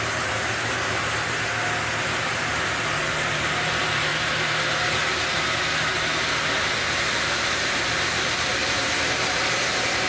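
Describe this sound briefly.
Brenta CD horizontal bandsaw running and sawing through a log: a loud, steady machine noise of the blade in the wood over the hum of the drive.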